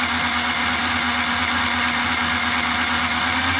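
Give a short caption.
LEGO locomotive model's electric motor and gear train running its wheels and connecting rods in place, a steady whine with a low hum.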